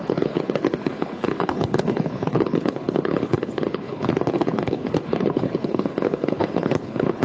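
Fireworks display: aerial shells bursting and crackling in rapid, unbroken succession, a dense barrage of bangs and pops.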